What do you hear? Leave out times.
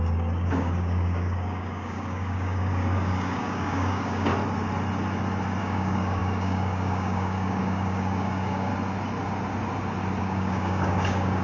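Heavy diesel engine running steadily, a deep even hum, with a few faint knocks over it.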